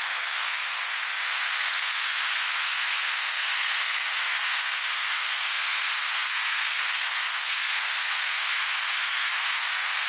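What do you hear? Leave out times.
Steady rushing of river rapids: an even, unbroken hiss of moving water.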